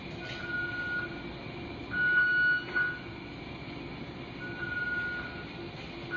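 Hospital bedside equipment alarm beeping: a single high tone just under a second long, sounding four times at gaps of about two seconds, over a steady hum of room and equipment noise.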